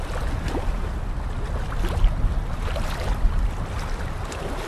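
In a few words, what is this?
water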